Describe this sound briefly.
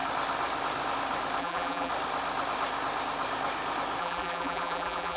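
John Deere 4240's six-cylinder diesel engine idling steadily just after a true cold start at about 33 °F, with no block heater, starting fluid or glow plugs.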